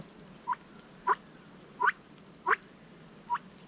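Ducks calling: five short, rising calls about two-thirds of a second apart.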